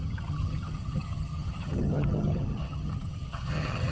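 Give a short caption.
Underwater audio from a camera housing: a steady low rumble of fast-flowing spring water.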